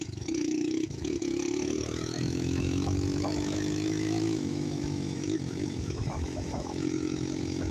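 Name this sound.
ATV engine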